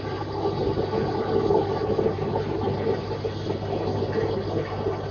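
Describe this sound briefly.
A steady low hum runs throughout.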